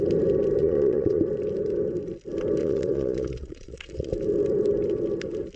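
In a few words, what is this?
underwater water noise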